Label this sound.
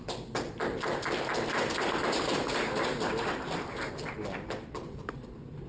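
applause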